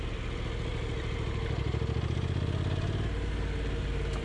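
Honda NC750X's parallel-twin engine running steadily at low revs, its note shifting a little about three seconds in.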